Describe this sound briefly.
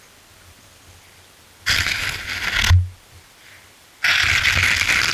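Camera being handled by a gloved hand.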